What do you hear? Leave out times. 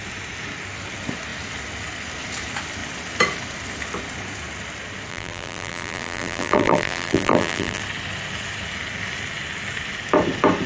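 Marinated, besan-coated mutton chops shallow-frying in a little oil in a flat pan.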